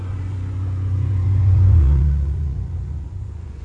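Speedboat engine running with a low, steady hum that swells to its loudest about two seconds in, then fades.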